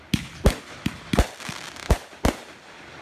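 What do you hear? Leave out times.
Aerial fireworks bursting: a long run of sharp bangs, some coming in quick clusters, with stretches of crackling hiss from the bursting stars in between.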